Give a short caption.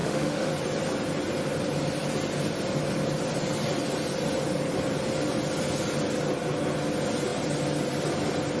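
Steady mechanical hum with a rush of air from spray-painting booth equipment, the dust-extraction system running. The sound holds at an even level, with a few constant hum tones under the noise.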